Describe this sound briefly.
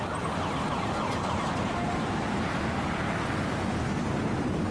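Wind buffeting the microphone in low gusts.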